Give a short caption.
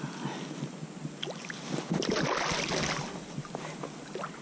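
A hooked redfish (red drum) thrashing at the surface beside the kayak.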